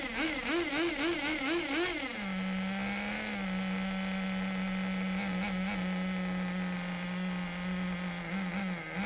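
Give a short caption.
Traxxas Nitro 4-Tec RC car's small nitro glow engine running on its first run.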